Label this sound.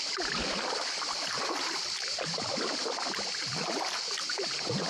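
kayak paddle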